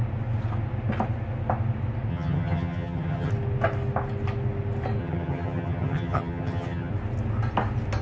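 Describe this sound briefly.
A silicone spatula scrapes and stirs thick green tea mochi dough in a stainless steel saucepan, with scattered knocks against the pan.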